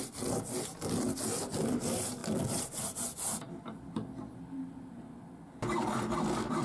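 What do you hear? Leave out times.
Workshop work noises: a knock.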